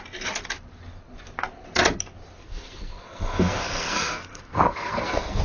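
A door being unlatched and opened: a quick string of clicks and knocks, then a burst of rustling noise and a thump near the end.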